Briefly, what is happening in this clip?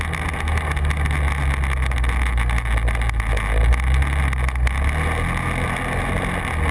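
Quad bike engine running under way, its pitch stepping up and down with the throttle.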